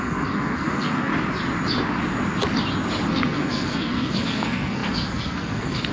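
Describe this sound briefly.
Birds chirping in short, repeated calls over a steady low outdoor noise bed.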